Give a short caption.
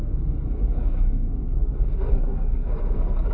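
Inside a moving car's cabin: a steady low rumble of engine and road noise.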